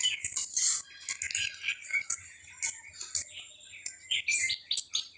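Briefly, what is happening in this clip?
A small bird chirping.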